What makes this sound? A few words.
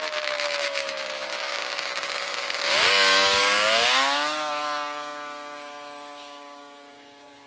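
snowmobile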